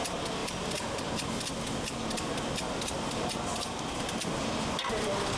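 Knife slicing through crisp peeled green mango in quick short strokes, about three crisp clicks a second as the blade cuts and taps, over a steady background hum.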